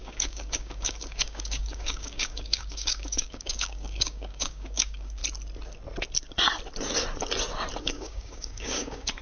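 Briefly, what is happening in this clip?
Close-up eating sounds: wet, irregular chewing, biting and tearing of sticky braised meat and tendon pulled from the bone by hand, with a few louder slurping or sucking moments. A steady low hum runs underneath.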